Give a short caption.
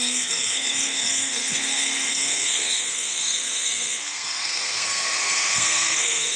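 Angle grinder grinding down weld beads on a steel truck countershaft.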